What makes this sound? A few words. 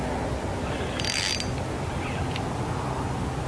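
fishing reel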